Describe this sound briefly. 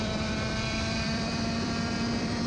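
Racing kart engine running hard.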